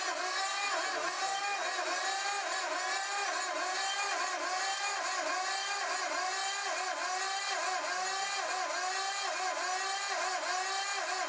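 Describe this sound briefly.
1950s Lister diesel engine being cranked over by its starter.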